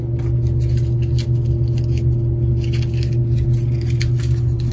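A steady low hum with a faint constant tone above it, under a scatter of light clicks and taps from metal fork bushings being handled on a padded workbench mat.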